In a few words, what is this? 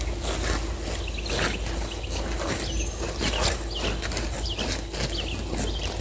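cattle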